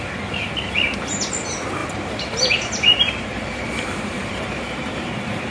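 Small birds chirping in short phrases, a few calls about half a second in and again around two and a half seconds in, over a steady outdoor background hiss. The background drops away abruptly just before the end.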